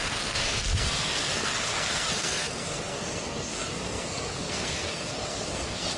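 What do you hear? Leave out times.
Hot cast-iron Dutch oven sizzling loudly under seared meat and vegetables.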